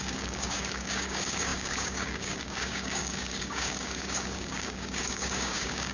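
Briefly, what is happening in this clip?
Disposable plastic gloves crinkling as hands press and roll kimbap of rice and seaweed on a plastic cutting board, with dense fine crackling throughout over a steady low hum.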